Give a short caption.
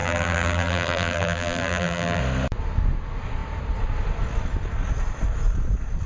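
American Coleman aircraft tug's engine running as the tractor drives about, its note stepping up and down with speed. The sound breaks off and changes abruptly a few times.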